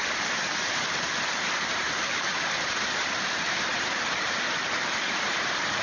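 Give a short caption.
Shallow river rushing over rocks in rapids, a steady continuous rush of water.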